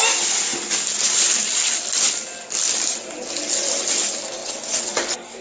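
Clear plastic bag rustling and crinkling in quick irregular crackles as it is pulled off a robot vacuum, dying away near the end.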